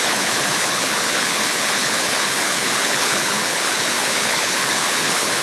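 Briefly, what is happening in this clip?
Kaminari-daki, a 30-metre waterfall, falling onto rock: a loud, steady rush of water.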